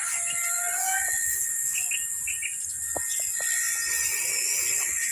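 Rural field ambience: a steady high-pitched drone of insects such as crickets, with a few short faint bird chirps in the first half. A brief rustling hiss comes near the end.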